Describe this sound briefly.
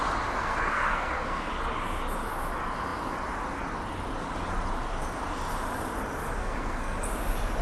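City street ambience: a steady wash of road traffic with a low rumble and vehicles swelling past.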